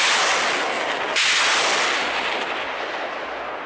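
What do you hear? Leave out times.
BM-27 Uragan multiple rocket launcher firing a volley: rockets leave the tubes one after another with a loud rushing roar.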